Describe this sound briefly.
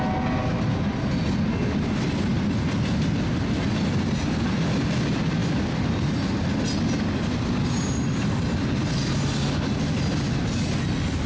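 BNSF double-stack intermodal train rolling past: steady rumble and clatter of steel wheels on the rails.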